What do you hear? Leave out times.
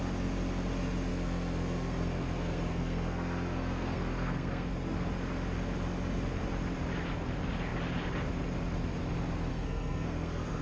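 Polaris Sportsman ATV engine running steadily while being ridden.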